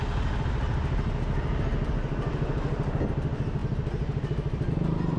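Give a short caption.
KTM Duke 200's single-cylinder engine running steadily on the move.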